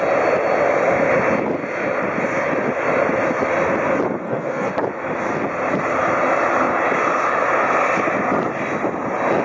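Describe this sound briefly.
Boeing 767-300ER's twin jet engines running with a loud, steady roar.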